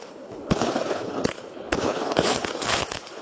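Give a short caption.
Fireworks going off without a break: a dense run of sharp cracks and bangs, many overlapping, over a steady crackle.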